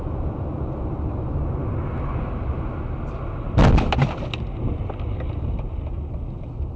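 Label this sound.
car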